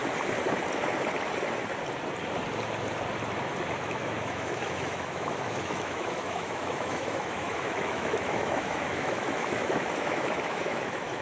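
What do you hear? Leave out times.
A shallow, rocky river flowing and rippling over stones: a steady rush of running water.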